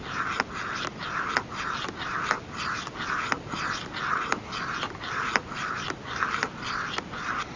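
A metal spoon stirring sauce into water in a steel canteen cup, scraping round the cup about twice a second, with a few sharp clicks. The stirring stops a little before the end.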